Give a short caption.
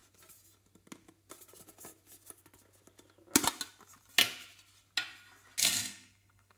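Sticky glitter slime being pulled and peeled out of a metal tin by hand, a dense run of small crackles and tearing pops, with a few sharp knocks from the tin.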